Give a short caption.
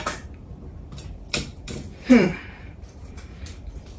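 Gardening shears cutting through a bamboo stake: a string of sharp clicks, snaps and crunches as the blades bite.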